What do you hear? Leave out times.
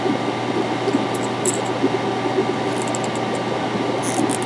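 Steady hum and hiss of a fume extractor fan running, with faint scattered clicks and brief crackles from the soldering work on the circuit board.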